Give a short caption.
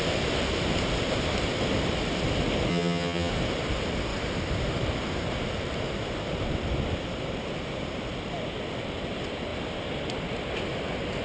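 Steady roar of rushing water from the Genesee River running high, with both dam gates open.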